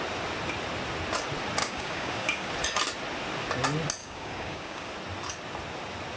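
Irregular metal clicks and clinks of a 13 mm socket turning the nuts that fasten a stationary bike's seat to its post, a few sharp ticks spread unevenly over several seconds.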